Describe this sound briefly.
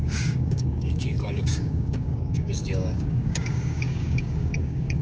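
Car cabin noise: the engine and tyres give a steady low rumble while the car drives along.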